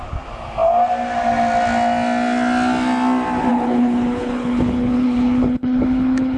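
Fiat 127 Sport hillclimb race car's engine at high revs as the car passes and climbs away, rising sharply about half a second in and then holding a nearly steady pitch.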